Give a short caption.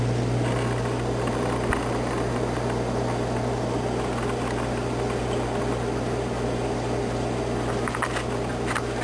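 Steady low hum and hiss of reef aquarium equipment running: circulation pumps and filtration.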